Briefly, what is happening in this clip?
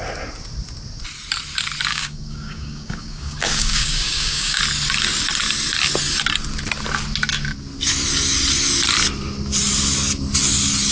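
Footsteps crunching and crackling through dry leaves, twigs and brush on the forest floor, irregular and uneven.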